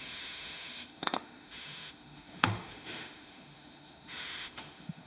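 An aerosol can sprays onto the universal joint of an axle shaft clamped in a vise, in three hissing bursts: a long one at the start and two short ones. The U-joint is worn and has play, and is being freed for replacement. Two sharp metallic knocks fall between the bursts.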